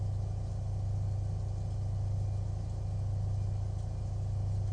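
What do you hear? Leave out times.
Washing machine running: a steady low mechanical hum that swells and fades at a slow, even pulse, with a faint high hiss over it.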